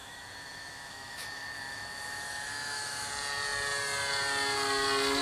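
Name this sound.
aircraft engine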